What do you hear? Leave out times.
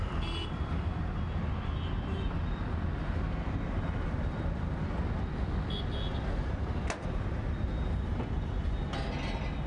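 Steady street traffic rumble with occasional horn toots and background voices.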